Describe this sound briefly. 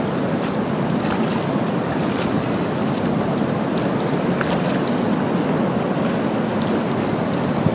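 Steady wind noise on the microphone over lake water lapping.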